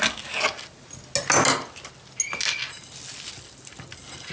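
A few short knocks and clinks of kitchen utensils and dishware, the loudest about one and a half seconds in.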